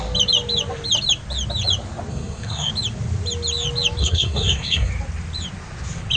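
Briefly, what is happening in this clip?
Young Saigon × Pama crossbred chicks peeping.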